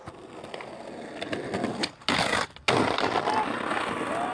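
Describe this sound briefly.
Skateboard on concrete.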